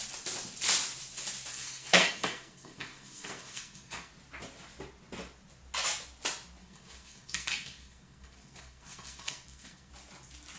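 Hands handling a metal collector's tin of trading-card packs and the foil packs in it: a string of sharp clicks and knocks, the loudest about a half and one and a half seconds in, with rustling between.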